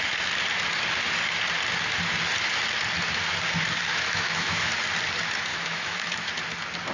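HO scale model freight cars rolling along the track: a steady rolling hiss with many small clicks of wheels over rail joints, under a faint motor hum. The sound fades over the last couple of seconds as the end of the train passes.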